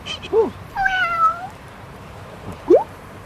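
A few short, pitched animal calls: a brief one just before half a second in, a longer falling one right after it, and a short rising one near the end.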